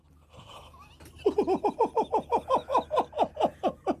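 A man laughing hard: after a short lull, a fast run of 'ha-ha-ha' bursts, about six a second, each falling in pitch, starting about one and a half seconds in.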